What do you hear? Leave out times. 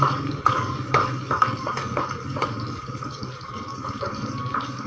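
Frying in a wok: a steady sizzle, with a metal spatula scraping and knocking against the pan at irregular moments.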